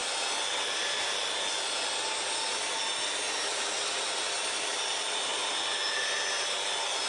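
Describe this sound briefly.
Electric rotary polisher running steadily with its pad pressed on a ceramic floor tile: an even motor whine over the rubbing of the pad on the tile as scratches are polished out of the tile surface.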